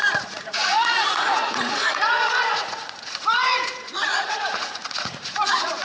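Several men shouting and calling to each other during a football game on pavement, with running footsteps and a few short thuds underneath.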